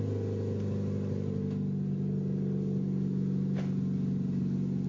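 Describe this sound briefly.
Nissan Sentra 1.8-litre four-cylinder engine cold-started with no exhaust fitted, running unmuffled.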